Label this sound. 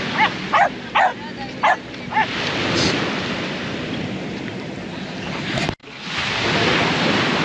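dog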